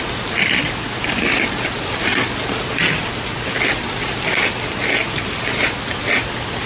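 Close-up chewing of a mouthful of cookie and ice cream: soft wet mouth smacks, about one or two a second, over a faint steady low hum.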